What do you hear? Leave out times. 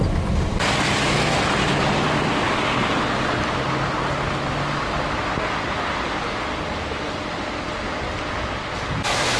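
Car driving through flooded streets.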